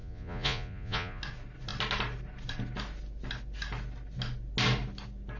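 Long thin wooden rolling pin (oklava) rolling out yufka dough on a table: irregular light taps and clicks as the pin and dough meet the tabletop, with a louder knock about four and a half seconds in.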